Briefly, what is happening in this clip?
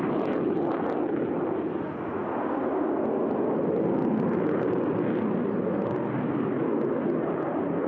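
Mikoyan MiG-29 fighter's twin jet engines running loud and steady during a display pass. The sound swirls, its tone sweeping down and back up as the jet passes overhead.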